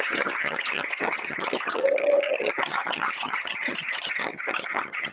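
Audience clapping steadily, with one brief held shout from the crowd about two seconds in.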